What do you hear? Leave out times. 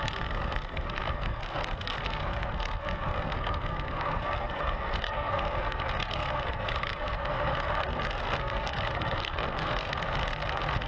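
Steady rush of wind and road noise on a road bike's mounted camera while riding at speed, with a constant fine rattling from the bike and camera mount.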